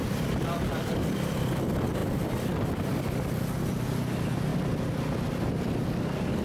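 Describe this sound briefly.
Steady wind rush on the microphone while riding along a city road, with road and engine noise from the surrounding motorcycles and cars underneath.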